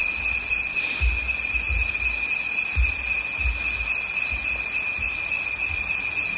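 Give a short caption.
A steady high-pitched whine runs unbroken through a pause in a recorded talk, with soft low thumps now and then.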